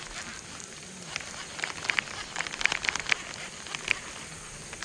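Baitcasting reel and rod being handled while a lure is reeled in: faint, irregular clicks and light crackling, bunched in quick runs through the middle.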